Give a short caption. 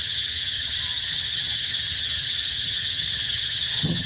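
Steady, dense high-pitched insect chorus.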